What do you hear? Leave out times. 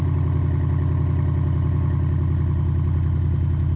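2018 Ford Mustang GT's 5.0 L Coyote V8 through its stock, non-selectable quad-tip exhaust, cold-started: a short crank.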